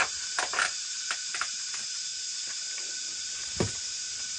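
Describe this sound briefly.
Handling sounds, a few short knocks and rustles as tools are picked up off a plastic tarp and feet step across it.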